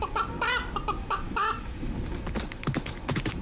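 Short, pitched animal-like calls with a wavering pitch, several a second, for about the first half; from about halfway, a quick, uneven run of sharp clicks or taps.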